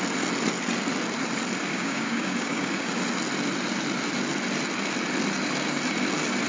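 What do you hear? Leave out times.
Inline skate wheels rolling over asphalt: a steady, gritty rolling rumble that keeps on without a break.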